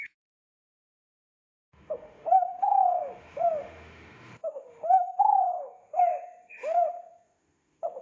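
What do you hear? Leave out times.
Spotted dove (tekukur) cooing its 'kuk 2' call.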